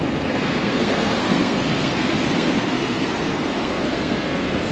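Sea surf breaking and washing up a pebble beach: a steady rush that swells and eases slightly.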